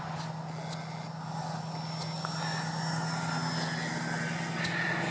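Electric motor and propeller of a ParkZone T-28 Trojan radio-control model plane on a low pass, a steady hum with a faint high whine, growing louder about one and a half to two and a half seconds in as the plane comes by.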